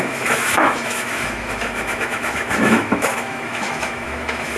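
A cloth rubbed and wiped over a kitchen countertop by a rubber-gloved hand. Two sharp knocks in the first second, as of objects set down or moved on the counter, and a little soft handling noise about three seconds in.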